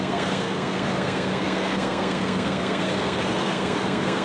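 Motorboat running through the water: a steady engine hum under the rush of its bow spray and wake, with some wind on the microphone.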